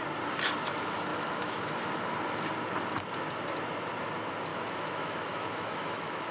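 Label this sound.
car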